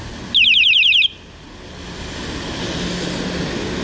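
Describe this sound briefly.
Traffic noise at a wet road junction.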